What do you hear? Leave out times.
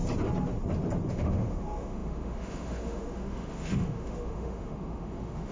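Hankyu electric train running: steady rumble of the car on the rails.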